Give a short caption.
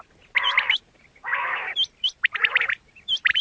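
Common quail calling over and over: quick runs of short, sharp notes, one phrase after another with only brief gaps.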